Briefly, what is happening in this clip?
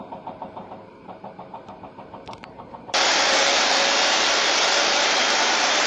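Diesel engines of Doosan crawler excavators running with an even, pulsing throb.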